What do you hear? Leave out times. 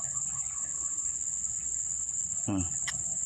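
Crickets chirring steadily at a high pitch, with faint scattered chirps beneath.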